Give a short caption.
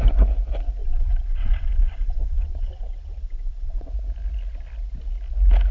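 Muffled underwater noise picked up by a camera in a waterproof housing on a speargun: a steady low rumble of water moving over the housing, with scattered clicks and knocks.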